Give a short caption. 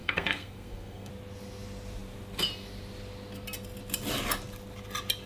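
Hard knocks and scrapes from a potter's wheel as the bat holding a freshly thrown bowl is gripped and lifted off the wheel head, about four of them.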